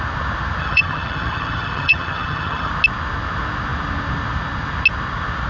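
Short, high-pitched ticks from the drone's controller or app, five of them about a second apart with a longer gap before the last, as the camera zoom is stepped back out. A steady hiss runs underneath.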